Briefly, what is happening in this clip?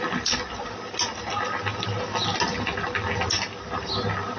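Stew bubbling as it simmers in a steel pot, with a few sharp clicks as a spoon stirring it knocks against the pot.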